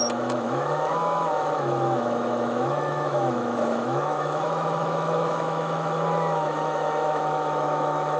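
Backhoe loader's diesel engine running, its speed stepping up and down several times as the loader is worked.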